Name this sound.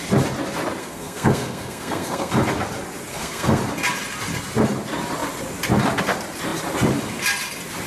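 punch press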